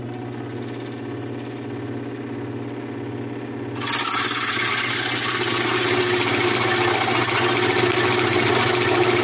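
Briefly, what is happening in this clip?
Scroll saw running, first free with a steady hum.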